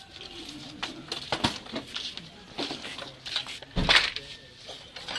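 Scattered light metallic clinks and knocks from the motorcycle and tools being handled, with one louder thump about three and a half seconds in.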